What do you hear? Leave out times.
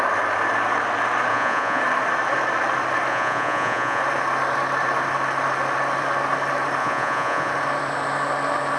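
Tribest Dynapro commercial vacuum blender's 2.5 hp motor running steadily at high speed, blending melon into a smoothie in a jar sealed under vacuum. It starts abruptly.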